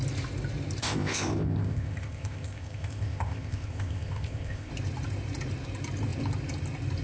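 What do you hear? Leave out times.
Aquarium filter running: water trickling and dripping into the tank over a steady low hum.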